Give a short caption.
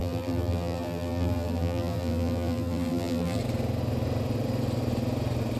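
Single-cylinder ATV engine running at a steady trail-riding pace, heard from the machine itself as a loud, even drone.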